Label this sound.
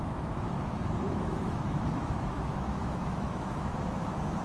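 steam locomotive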